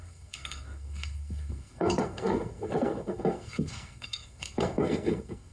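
Small metal carburetor parts from a Kohler Command twin clinking and tapping as they are fitted and snugged together during reassembly: a string of short, sharp clicks and knocks starting about two seconds in.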